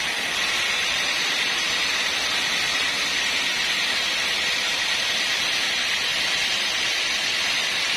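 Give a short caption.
Band sawmill running and ripping through an old kayu jawa log, a loud, steady hissing whine from the blade and motor.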